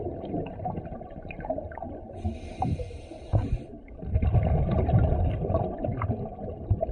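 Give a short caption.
Diver breathing through a scuba regulator underwater: a short hiss as each breath is drawn.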